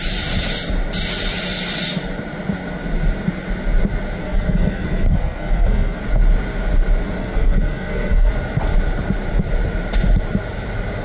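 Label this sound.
spray gun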